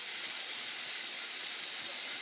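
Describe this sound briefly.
Havells mixer grinder running at full speed: a steady, loud whir of motor and blades dry-grinding powder in its steel jar.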